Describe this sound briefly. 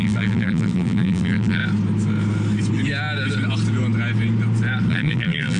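Volvo C30 T5's turbocharged five-cylinder petrol engine heard from inside the cabin under acceleration.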